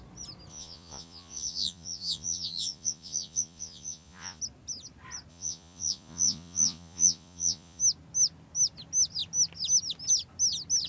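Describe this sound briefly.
Newborn chicks peeping.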